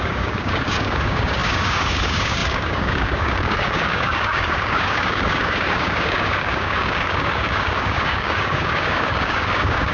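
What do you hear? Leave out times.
Motorboat cruising: the engine runs under wind buffeting the microphone and water rushing past the hull.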